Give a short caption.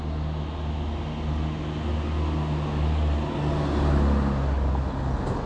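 Road traffic: vehicles drive past close by.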